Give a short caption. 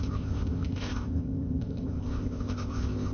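Scraping and rustling from handling food and its takeout container while eating, in short irregular bursts over a steady low hum.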